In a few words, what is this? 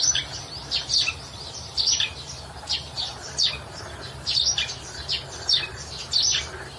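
bird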